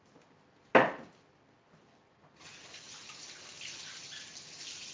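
A single sharp knock about a second in, then a kitchen tap running steadily for about three seconds.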